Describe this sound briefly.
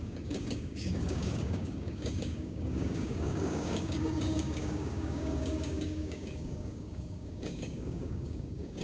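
Double-stack intermodal train's loaded well cars rolling past, a steady low rumble with a run of wheel clicks and clacks over the rail joints.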